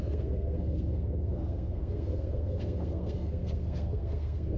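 Sportfishing boat's engine running, a steady low rumble with a few faint ticks now and then over it.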